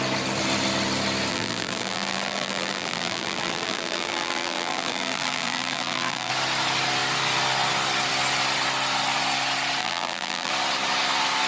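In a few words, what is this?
power tool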